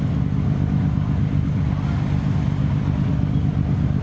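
Shannon-class lifeboat's twin diesel engines idling steadily as the boat lies alongside, a deep even rumble.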